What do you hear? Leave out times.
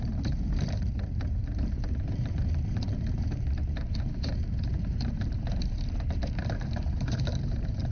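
A DN iceboat's steel runners running over smooth lake ice at speed: a loud, steady low rumble with many short, sharp ticks and crackles from the ice.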